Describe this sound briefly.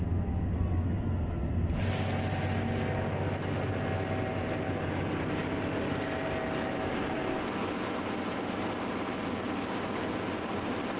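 John Deere X9 combine.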